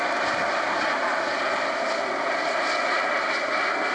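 Helicopter flying past: a steady, loud rush of engine and rotor noise.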